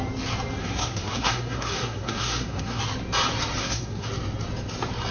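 Handling noise: irregular rubbing and scraping as a cordless drill with a guide is set into position on a foam part, over a steady low hum. The drill is not running.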